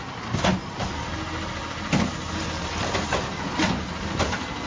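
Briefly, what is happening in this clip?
Front-loading garbage truck with a carry can, its diesel engine running and rising at times as the hydraulics work. Sharp metal clanks and bangs come from the arm and can.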